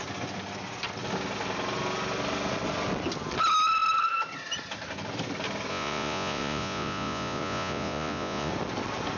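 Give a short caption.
E-Z-GO golf cart being driven.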